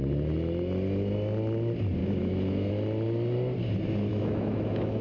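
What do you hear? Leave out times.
Honda CB1000R's inline-four engine idling steadily.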